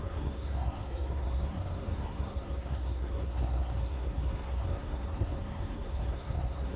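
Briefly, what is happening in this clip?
Steady high-pitched insect chorus running without a break.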